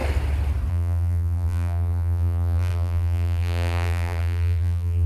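Small sea waves washing against a rocky shore, two swells about four seconds apart, over a steady low rumble.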